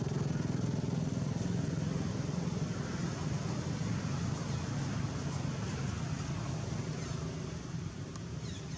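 A motor vehicle engine running steadily as a low rumble, fading over the last couple of seconds.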